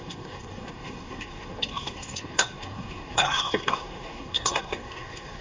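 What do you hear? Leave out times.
A person chewing food with faint crunches.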